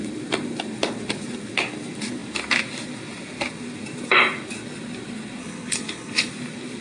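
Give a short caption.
Soft handling sounds of dough being kneaded and pressed by hand on parchment paper.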